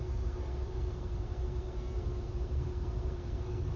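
Steady low rumble of a car heard from inside the cabin while driving, with a faint steady hum running under it.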